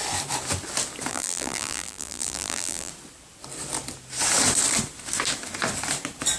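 Paper sewing-pattern envelopes rustling as they are flipped through in a box, in irregular bursts with short pauses, the sharpest just under one and a half seconds in.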